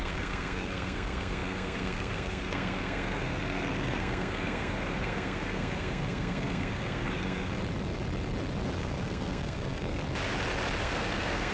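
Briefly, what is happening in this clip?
MD 530F Cayuse Warrior light helicopter in flight: a steady engine and rotor drone with several held tones. The sound changes slightly a couple of times.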